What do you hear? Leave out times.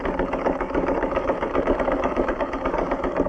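Old black mechanical sewing machine running steadily, its needle clattering in a fast, even stream of stitches.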